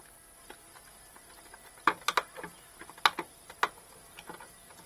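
Small screwdriver prying the glued keypad panel out of a Huanyang VFD's plastic front cover: scattered sharp plastic clicks and scrapes, starting about two seconds in.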